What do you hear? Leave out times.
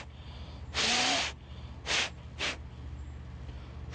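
Mouth blowing hard through a small plastic mower fuel pump to clear a plugged passage.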